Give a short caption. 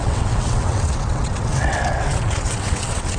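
Loud, steady rumbling and crackling noise on the camera's microphone that starts suddenly, with no clear voice or other source standing out.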